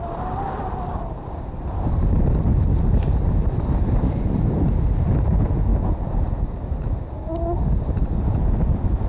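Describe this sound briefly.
Wind buffeting the microphone of a camera in flight under a paraglider.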